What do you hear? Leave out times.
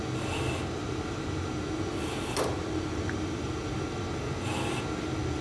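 Quanser ball-and-beam rig running: a steel ball rolls back and forth along the metal beam with a steady rasp, over the whir of the geared servo motor tilting the beam.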